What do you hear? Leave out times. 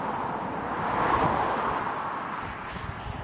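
Road traffic passing on the road over the bridge: tyre and engine noise of a few cars swelling and fading one after another.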